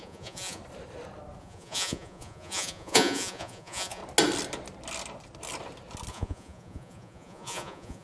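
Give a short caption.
A 3/8-inch socket ratchet clicking in rapid runs as it backs a loosened tow hook bolt out of a pickup's frame, with a few louder knocks of the tool along the way.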